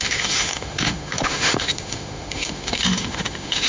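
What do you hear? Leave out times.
Scattered light clicks and short scrapes of oily ATV clutch parts being handled, as a worn friction disc is worked loose and lifted out of the clutch basket.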